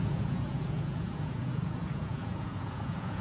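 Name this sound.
traffic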